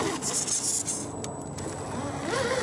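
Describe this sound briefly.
Axial SCX10 radio-controlled rock crawler's electric motor and gear drive whining, rising and falling in pitch with the throttle as it crawls up and over a boulder.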